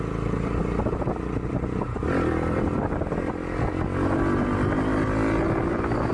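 Bajaj Pulsar NS200's single-cylinder engine running through a custom aftermarket exhaust with a bassy note, revs climbing and getting louder from about halfway through.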